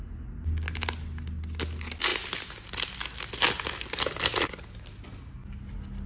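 Foil-lined Pokémon promo card pack being torn open and crinkled by hand. A dense run of sharp crinkles starts about half a second in and lasts about four seconds.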